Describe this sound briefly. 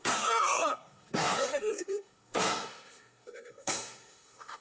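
A wooden bat slamming into the sheet-metal body of an old pickup truck again and again.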